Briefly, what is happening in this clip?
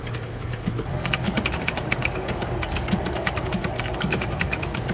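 Fast, continuous typing on a Royal Kludge RK100 mechanical keyboard with Outemu switches: a dense, uneven stream of key clicks, over a steady low hum.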